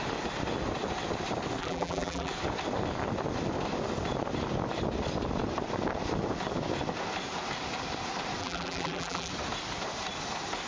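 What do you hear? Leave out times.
R62A subway train passing at speed on the elevated track.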